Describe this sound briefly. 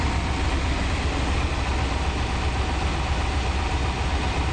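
Freshly rebuilt Gen VI 454 big-block Chevy V8 idling steadily on its first run, the break-in run to seat the new piston rings, heard close up under the open hood.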